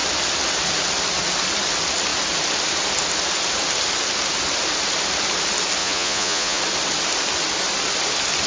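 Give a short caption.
Steady recorded rain sound, an even hiss with no breaks.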